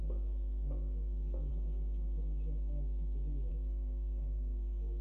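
Steady low electrical mains hum on the microphone line, with three faint clicks in the first second and a half.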